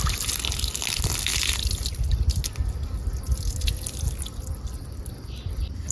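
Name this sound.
pouring water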